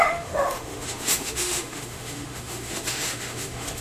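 A dog barks three times at the start. Rustling and light clinks come from a nylon tent bag and metal carabiners being handled.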